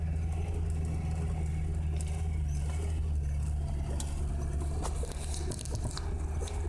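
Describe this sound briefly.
Lada 2107's four-cylinder engine droning steadily under load, heard from inside the cabin on a rough dirt track. Short knocks and rattles from the car on the bumps come through.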